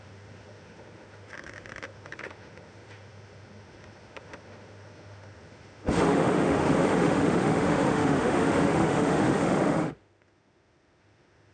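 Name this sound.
balloon burner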